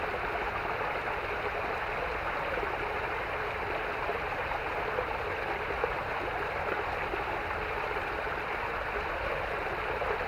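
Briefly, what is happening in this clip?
Small forest stream running in a low cascade over mossy rocks: a steady rush and splash of water.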